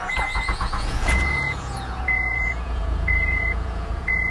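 2007 Honda Odyssey's V6 cranking briefly and catching about a second in, then idling steadily, over a dashboard warning chime beeping about once a second. The engine starts on a temporarily bridged main battery fuse, a sign the bridge is carrying the starting current.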